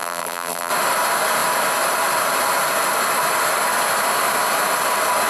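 Bernzomatic BZ8250HT air-fuel hand torch burning MAPP gas at a high setting, firing into a small furnace: a steady, even rush of burner flame.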